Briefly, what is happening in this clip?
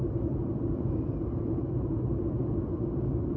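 Steady airliner cabin noise during the descent.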